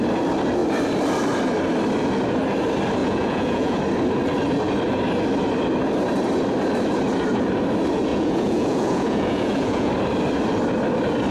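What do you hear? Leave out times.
Open-top hopper cars of a CSX freight train rolling past close by at speed: the steel wheels on the rails make a loud, steady rolling noise with the clickety-clack of wheels over the rail joints.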